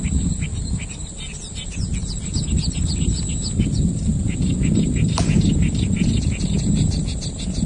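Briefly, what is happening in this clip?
Outdoor ambience.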